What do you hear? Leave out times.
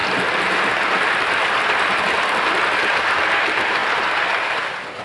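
Hornby OO gauge model train, the LNER W1 locomotive hauling Pullman coaches, running on the layout track: a steady rushing of wheels on rail.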